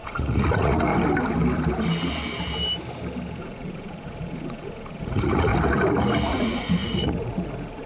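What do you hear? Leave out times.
Scuba regulator breathing heard underwater.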